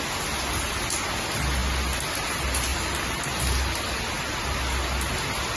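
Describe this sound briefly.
Heavy rain pouring down on a city, a steady dense hiss, with a low rumble that swells and fades.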